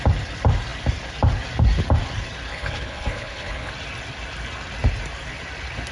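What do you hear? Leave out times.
Chicken and tomatoes sizzling in a nonstick pan while a wooden spatula presses and knocks against the pan, squashing the tomatoes.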